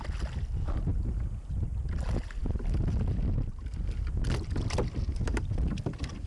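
Heavy wind buffeting on the microphone, with scattered splashes and knocks as a hooked Spanish mackerel thrashes at the surface and is swung aboard a plastic kayak.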